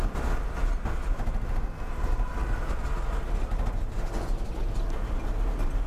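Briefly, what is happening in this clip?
Loud, steady low rumble of a large vehicle's engine and tyres, heard from inside its cab while it drives.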